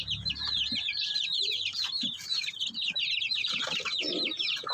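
A brood of two-week-old black Australorp and Shamo chicks peeping continuously: a dense run of short, high, quickly falling peeps from many chicks at once, with a few light knocks among them.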